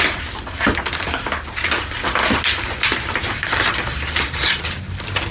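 Magazine pages being turned and handled: paper rustling and crinkling in irregular bursts, with one sharper paper snap about two and a half seconds in.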